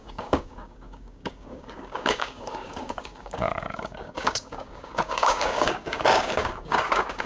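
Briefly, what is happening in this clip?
Cardboard toy box being opened by hand: a few light clicks as the flaps are pried open.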